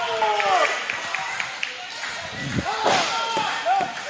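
Voices from a small live wrestling crowd calling out in a hall, in drawn-out shouts that fall in pitch, with a few light knocks in between.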